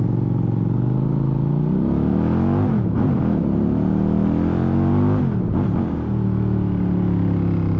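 QJMotor SRV400 V-twin motorcycle engine running under way. Its pitch climbs, drops back about two and a half seconds in, climbs again, drops back around five seconds in, then holds steady.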